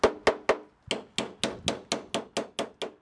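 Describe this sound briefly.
Hammer striking the sheet-metal tailgate patch of a 1953 Mercury M100 truck, knocking out a corner of the patch panel.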